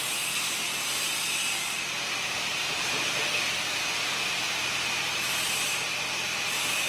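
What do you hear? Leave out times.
Steady loud hiss of compressed air from the air line feeding an air suspension strut under a water leak test, with a higher, harsher hiss that starts and stops several times.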